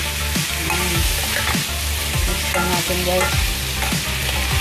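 Prawns and garlic sizzling in butter in a wok, stirred with a metal spatula that scrapes and knocks against the pan at irregular moments.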